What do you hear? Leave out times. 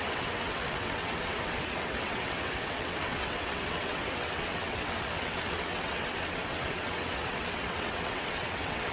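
Loud, heavy rain falling steadily, an even hiss and patter that does not let up.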